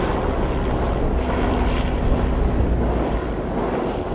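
Light helicopter flying overhead, its engine and rotor making a steady, fairly loud drone with heavy low rumble.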